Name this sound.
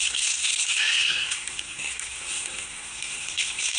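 plastic sachet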